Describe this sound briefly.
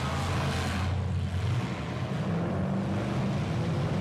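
Several demolition-derby pickup truck engines running and revving hard, rising and falling in pitch.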